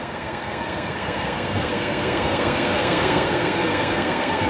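Avanti West Coast Class 390 Pendolino electric train running into the platform, a rumble and rush that grows louder as the carriages draw alongside. A high whine rises and falls about three seconds in.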